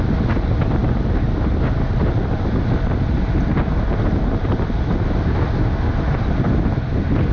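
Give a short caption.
Wind buffeting the microphone of a bike-mounted camera during a fast road-bike descent: a loud, steady roar of wind noise.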